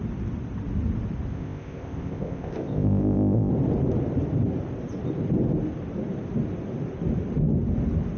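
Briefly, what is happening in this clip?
Heavy rain pouring steadily.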